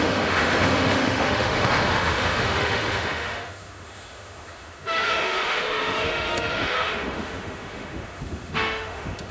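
Intermodal freight train rolling past with a steady rumble of wheels and cars. About halfway through, the air horn of an approaching Norfolk Southern SD70ACe locomotive sounds one long blast, then a short blast near the end.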